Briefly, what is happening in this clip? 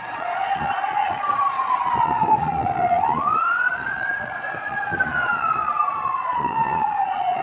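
Fire truck siren wailing: each cycle climbs quickly.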